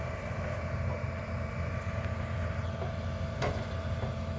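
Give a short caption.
Hitachi excavator's diesel engine running steadily, a deep rumble with a steady whine over it, as its demolition grapple works over scrapped steel antenna tubes.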